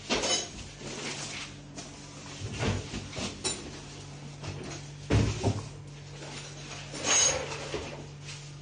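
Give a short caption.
Hands handling toy-bike parts and their clear plastic wrapping: irregular rustling and crinkling of the plastic with scattered knocks of plastic parts.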